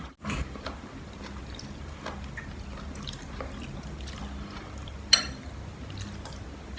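A person eating ramen noodles with faint mouth and chewing sounds and soft ticks, then two sharp clicks about four and a half and six and a half seconds in.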